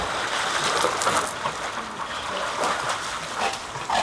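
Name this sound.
dog splashing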